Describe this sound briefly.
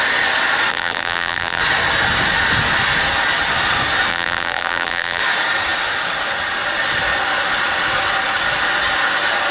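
Steady hiss of steam from the standing LMS Royal Scot class 4-6-0 steam locomotive 46115 Scots Guardsman, with irregular low rumbles underneath.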